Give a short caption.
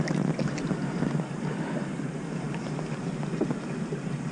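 Water lapping and trickling against the side of a fishing boat.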